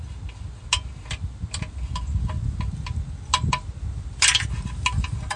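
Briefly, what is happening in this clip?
Irregular metallic clinks and taps, some ringing briefly, as a socket and extension are worked into the bellhousing opening onto a flexplate bolt.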